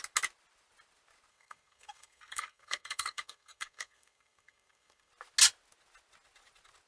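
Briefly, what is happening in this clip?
Quick runs of metallic clicking from a ratcheting wrench turning the 12 mm brake line fittings off a master cylinder, stopping and starting.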